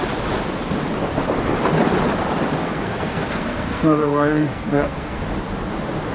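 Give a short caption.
Surf washing along the shore with wind buffeting the microphone, a steady rushing noise throughout.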